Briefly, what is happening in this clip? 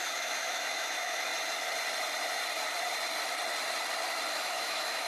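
Bauer portable band saw running steadily, its blade cutting through a piece of wood as it is pushed in; a steady motor whine with a few constant high tones.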